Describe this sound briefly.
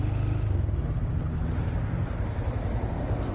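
Motorcycle engine running under way, heard from the rider's seat, as a continuous low hum whose pitch shifts a little as the throttle changes.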